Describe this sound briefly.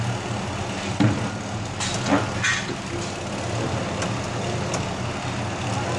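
Heavy construction machinery running with a steady low drone.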